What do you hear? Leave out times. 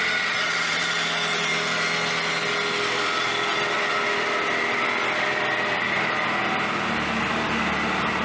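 Heavy machinery running loud and steady.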